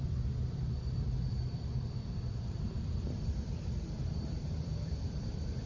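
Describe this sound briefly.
Steady engine and road rumble heard from inside a moving vehicle, with a low engine hum and a faint high whine over it.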